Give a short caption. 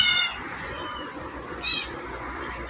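Kittens meowing: three high calls, the first and last longer, a short one between.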